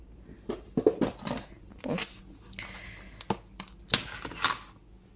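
Snap-on lid of a plastic food container being prised off: a run of sharp plastic clicks and scrapes, with a longer scraping stretch about two and a half seconds in.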